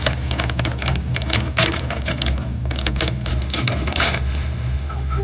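Irregular light clicks and taps close to the microphone over a low steady hum, with a steady high note starting near the end.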